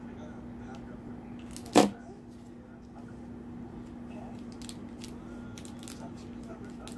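Ribbon strips being handled and pressed down while hot-gluing a ribbon pin: faint rustles and small clicks, with one sharp knock about one and a half seconds in, over a steady low hum.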